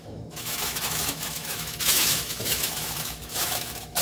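Aluminium foil crinkling and rustling as it is handled, in uneven bursts, the loudest about two seconds in.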